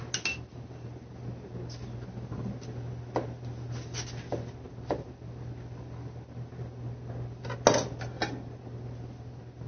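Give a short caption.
Scattered clinks and taps of kitchen utensils against plates and a stainless steel bowl while a dessert is plated.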